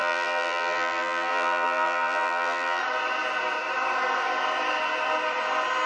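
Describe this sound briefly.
Many plastic horns (vuvuzelas) blown together by a rally crowd: a dense, steady blare of overlapping held notes that shift slowly.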